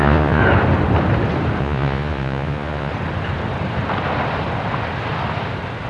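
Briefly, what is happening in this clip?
Deep rumble of a concrete cooling tower collapsing after its demolition blast, with the echo of the charges.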